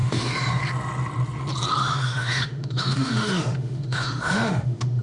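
A dog's low moaning whines, short calls that rise and fall in pitch, two of them in the second half, over a steady low hum.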